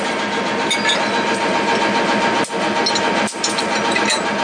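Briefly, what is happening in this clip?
Diesel-electric locomotive (a CC203) running at close range beside the coupling.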